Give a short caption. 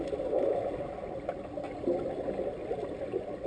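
Muffled churning water heard underwater as swimmers in fins kick and stir up bubbles.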